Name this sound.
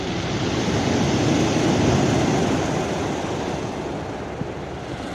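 ocean waves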